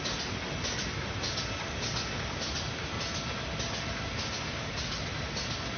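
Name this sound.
bag making machine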